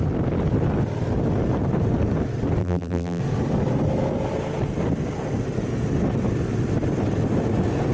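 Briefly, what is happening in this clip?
Aprilia Caponord 1200's V-twin engine running under way at low road speed, its pitch rising and falling several times as the throttle opens and closes, with wind noise on the microphone.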